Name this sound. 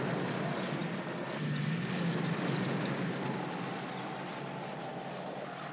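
tank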